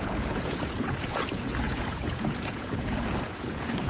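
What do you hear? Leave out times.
Lake water lapping and trickling against the hull of a moving pedal kayak, with scattered small ticks and splashes.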